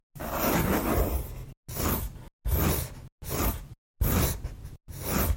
Sound effects > Objects / House appliances
Pencil stroke pass
Pencil scribbles/draws/writes/strokes and passes by the microphone.